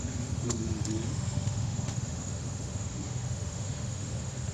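Steady low rumble of an engine idling, with a brief faint voice-like call about a second in.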